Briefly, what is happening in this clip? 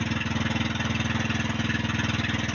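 Small inboard engine of a motorised outrigger boat (bangka) running steadily under way.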